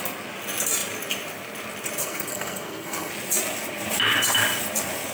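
Sugar tipped into a steel cooking pot and stirred into grated pumpkin, with soft scraping and small clicks, and one ringing clink against the pot about four seconds in.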